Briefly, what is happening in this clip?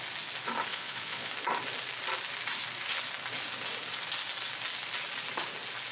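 Chopped pork belly, kimchi and rice sizzling steadily on a hot tabletop grill plate as they are stir-fried into fried rice, with now and then a tap or scrape of the utensils on the plate.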